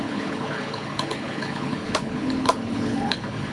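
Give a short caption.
Light metallic clicks and clinks, irregular and scattered, from the gears and parts of an open lathe gearbox being handled, over a steady low hum.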